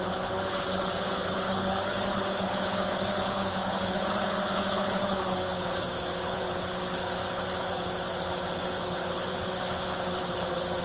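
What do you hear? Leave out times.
DJI Phantom 2 quadcopter's motors and propellers whining steadily, loud and close, as picked up by the camera mounted on the drone.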